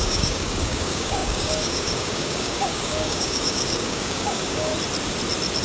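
Common cuckoo calling its two-note 'cuck-oo', the second note lower, three times about a second and a half apart, with a fourth starting at the very end. Grass insects chirp in quick trains of four or five high notes over a steady hiss.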